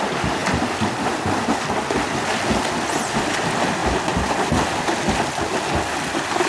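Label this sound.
splashing water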